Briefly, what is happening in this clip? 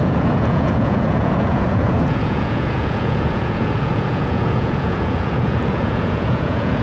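Steady road traffic noise: an even hum of vehicles with no distinct engine note or sudden sounds.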